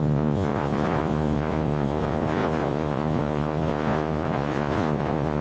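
Wind buffeting a microphone on a moving motorcycle, gusting louder in places, with vehicle noise underneath.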